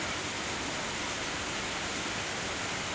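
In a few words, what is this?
rain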